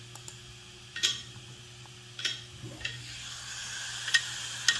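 Uncovered hard disk drive working: a few sharp clicks, then from about halfway a rising hiss with the read/write head clicking more and more often toward the end.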